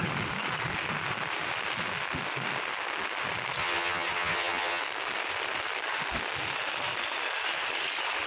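Steady monsoon rain falling, an even hiss of drops.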